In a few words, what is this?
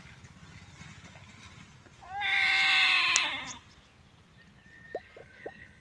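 cat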